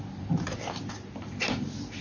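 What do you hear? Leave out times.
Tarot cards being handled: quiet, scattered taps, slides and flicks as cards are drawn from a deck and laid down on a table.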